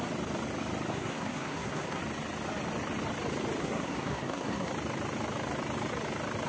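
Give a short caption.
Steady cabin noise of a low-flying aircraft, most like a helicopter's engine and rotor, heard from on board with a fast flutter underneath.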